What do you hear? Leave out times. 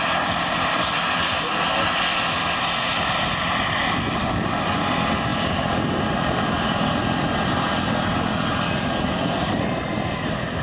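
Large radio-controlled scale Eurocopter EC 120 model helicopter running at flight speed, lifting off and hovering: steady rotor noise with a thin, high whine.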